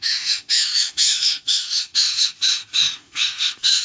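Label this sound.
coucal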